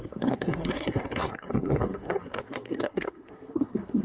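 Water and bubbles moving around a camera held underwater by a swimmer: a dense, irregular run of clicks, knocks and crackles over a low rumble.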